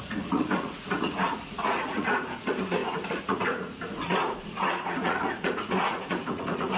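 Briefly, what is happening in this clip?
Kitchen tap running.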